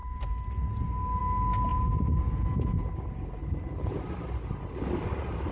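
A 4.7-litre V8 in a pickup being started: the starter cranks and the engine catches about one and a half seconds in, then settles into a steady idle. A steady high tone sounds until about the moment the engine fires.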